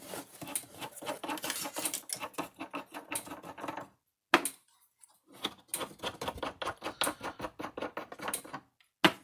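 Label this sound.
terminal knob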